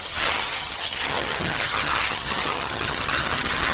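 Dried corn kernels shaken out of a plastic bag, pattering onto dry fallen leaves like rain.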